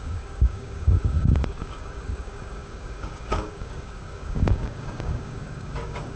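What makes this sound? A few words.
thumps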